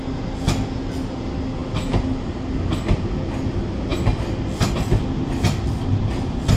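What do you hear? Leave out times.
Passenger coaches of a locomotive-hauled train rolling past, their wheels clicking over rail joints over a steady rumble. The clicks come faster and louder through the passage as the train gathers speed.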